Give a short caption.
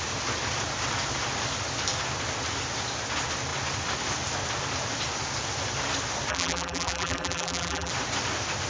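Steady rain falling on a garden and a wet tiled porch floor: an even hiss that holds without let-up.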